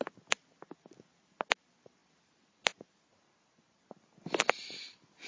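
Plastic DVD case being handled: scattered sharp clicks and taps, then about four and a half seconds in a quick cluster of clicks with a short rustle.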